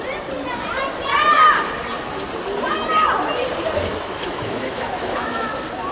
Stadtbad Tiergarten, swimming pool on a winter wednesday
Air temperature outside: -3°C, air temperature inside 29°C, water temperature 27°C.
It makes you wanna move...